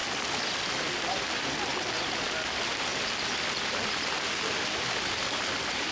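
Steady hissing background noise with faint voices mixed in.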